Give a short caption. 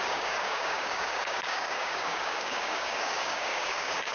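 Shallow creek water rippling over stones in a riffle.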